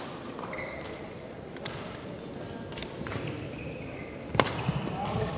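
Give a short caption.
Badminton shuttlecock being struck by rackets now and then, with short shoe squeaks on the court floor, in a large sports hall.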